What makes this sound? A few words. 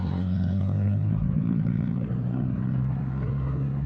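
race car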